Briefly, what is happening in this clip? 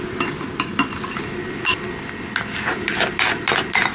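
A wire whisk and a spatula clinking, tapping and scraping against glass mixing bowls as whipped cream is folded into melted chocolate. The clinks come irregularly.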